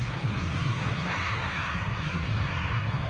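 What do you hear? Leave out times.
Boeing 757-200's twin jet engines at takeoff thrust during the takeoff roll.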